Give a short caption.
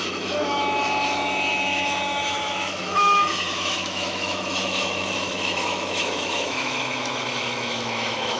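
Sound decoder in a Dapol Class 52 'Western' model diesel locomotive playing the Western's twin Maybach diesel engines through an EM2 speaker as the train runs past.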